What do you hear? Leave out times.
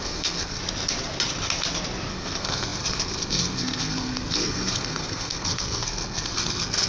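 Thin origami paper crinkling and crackling as hands fold and crease it, in many scattered sharp rustles over a steady low background hiss.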